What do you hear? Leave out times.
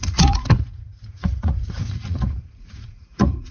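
Steel socket tools clinking and knocking against the metal pedal bracket and steering column, with rustling as a long extension and swivel are worked up to a hard-to-reach brake booster mounting nut.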